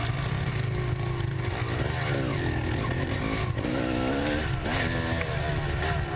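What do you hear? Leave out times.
Kawasaki KX250 dirt bike engine running hard on a trail ride, its pitch rising and falling again and again as the throttle is opened and chopped, under a heavy low rumble.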